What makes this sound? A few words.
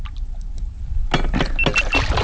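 camera mount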